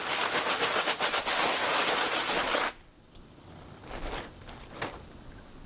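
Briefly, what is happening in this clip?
Garden hose spray nozzle jetting water onto a Cuben fiber pack liner and the concrete around it, a loud spattering hiss.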